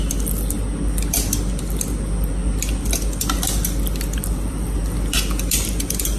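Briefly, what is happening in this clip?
Metal kitchen tongs clicking now and then against each other and the bowl as marinated pork chops are turned, over a low steady hum.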